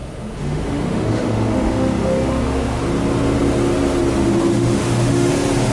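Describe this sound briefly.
Twin 350-horsepower outboard motors opened up from slow cruise.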